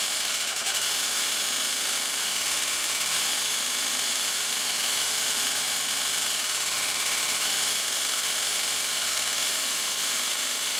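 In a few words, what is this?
jigsaw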